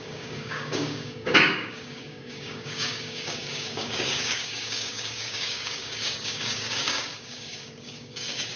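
Aluminium foil over a baking dish crinkling and crackling as it is handled, after a single knock about one and a half seconds in.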